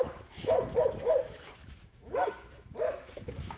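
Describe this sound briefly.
A dog barking in play: short, quick barks in clusters of two to four, repeated several times.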